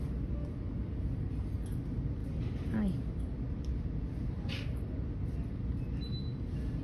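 Steady low background rumble. A brief soft click comes about four and a half seconds in, and a faint short high beep near the end.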